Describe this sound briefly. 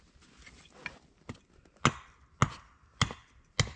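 Axe chopping into a dense oak billet, hewing it into a splitting wedge.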